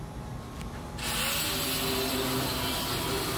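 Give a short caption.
Angle grinder with a cutoff wheel cutting through the steel hinges of a smoker's door.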